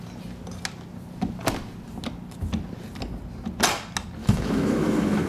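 Sliding patio door being worked by its handle: a string of clicks and knocks from the latch and frame, the loudest about three and a half seconds in, then a longer scraping rumble near the end as the door slides along its track.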